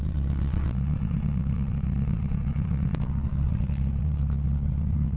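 Suzuki Hayabusa's inline-four engine running steadily. A single brief click comes about three seconds in.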